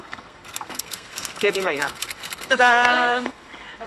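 Young women's voices: a short call falling in pitch, then one long held call near the end, with a run of quick crackling clicks in between.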